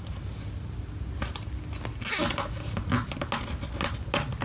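A nylon zip tie pulled tight through its ratchet: one short rasping zip about two seconds in, followed by a few light clicks and taps of handling.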